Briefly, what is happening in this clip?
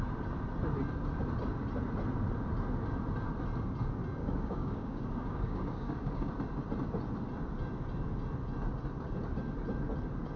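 Double-stack intermodal freight train of container well cars rolling steadily through a grade crossing: a continuous low rumble of steel wheels on the rails.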